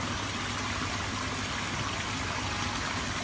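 Steady rush of running water in a koi pond.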